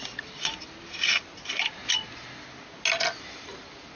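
Seal and cap being twisted and torn off the neck of a green glass bottle: short scratchy crackles and a few sharp clicks, coming in small clusters, the last cluster about three seconds in.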